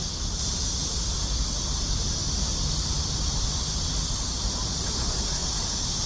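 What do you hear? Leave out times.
Wind rumbling on the microphone over a steady high-pitched insect drone.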